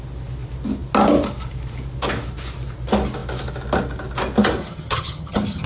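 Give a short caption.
Small plastic cauldrons and plastic cups being picked up and set down on a tabletop: a series of short, scattered light knocks and taps, about eight in all, over a steady low hum.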